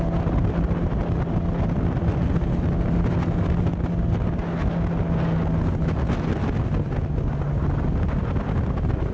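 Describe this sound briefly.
Small boat's outboard motor running steadily at trolling speed, with water rushing along the hull and wind buffeting the microphone.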